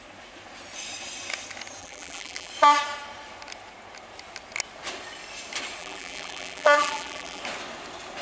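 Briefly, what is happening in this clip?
Diesel freight trains passing.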